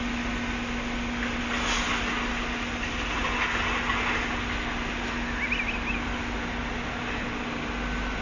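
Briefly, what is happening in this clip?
Heavy vehicle engines running, a dump truck and a forklift among them, over a steady machinery hum.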